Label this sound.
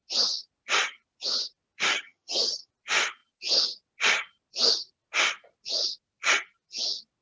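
breathing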